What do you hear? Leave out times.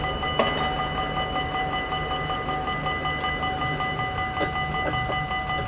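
Dutch level-crossing warning bells ringing in rapid, even strokes as the crossing activates and the barriers lower.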